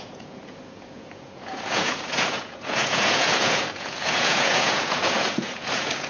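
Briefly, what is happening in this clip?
Thin plastic shopping bag crinkling and rustling in irregular bursts as a cat wriggles and rolls inside it.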